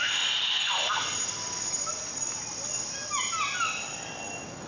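Tropical rainforest ambience: a steady high-pitched insect drone, with bird calls over it, including a quick run of short descending whistled notes about three to four seconds in.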